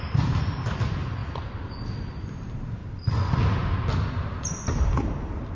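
Volleyball being played on a hardwood gym floor: sneakers squeaking in short high chirps, mixed with the thuds of the ball being hit and of feet on the court.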